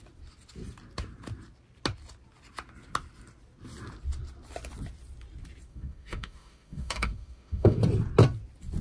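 Gloved hands handling a small plastic USB device and its case: scattered light clicks, rubs and rustles, then two sharper plastic clicks near the end as a cap comes off and the case is opened.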